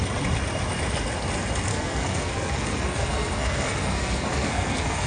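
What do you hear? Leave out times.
Small bubbling fountain jets splashing steadily into a stone-edged pool, over a steady low rumble.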